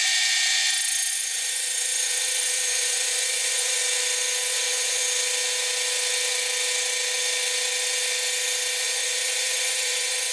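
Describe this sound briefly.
Horizontal milling machine's arbor-mounted cutter running and cutting a piece of bronze: a steady high-pitched machining whine.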